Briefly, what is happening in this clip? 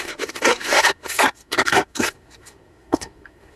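Pieces of foam board scraping and rubbing against each other in a run of irregular scrapes as a hot-wire-cut letter B is worked free of its foam panel, with a few light knocks and clicks around them.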